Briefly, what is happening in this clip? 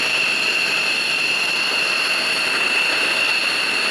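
Military fighter jet engines running at ground idle on the ramp: a steady high-pitched turbine whine over a rushing noise.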